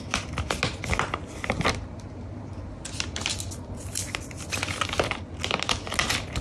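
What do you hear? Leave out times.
Thin plastic protective film on a new smartphone being handled and peeled, making faint, irregular crinkling and crackling rustles.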